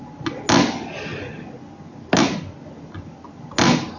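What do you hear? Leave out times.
A series of about fifteen sharp knocks and taps at irregular intervals, some in quick clusters of two or three, over a faint steady tone.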